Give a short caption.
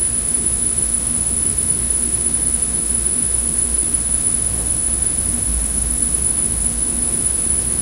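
Wind buffeting an outdoor camera microphone.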